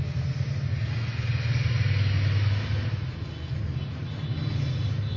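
Turban cloth rustling as it is wrapped and tucked around the head, swelling about one and a half seconds in, over a steady low hum.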